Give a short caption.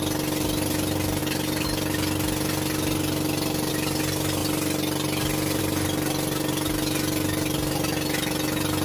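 Fishing boat's engine running loud and steady at one even speed.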